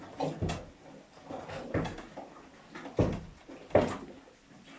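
Irregular dull knocks and thuds, about four in five seconds, the two near the end the loudest.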